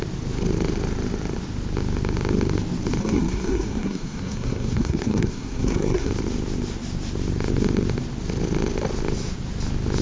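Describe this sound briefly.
A domestic cat purring close to the recorder as he has his chin scratched: a steady low purr that swells and eases with each breath.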